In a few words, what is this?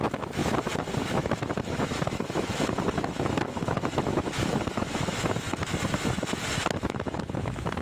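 car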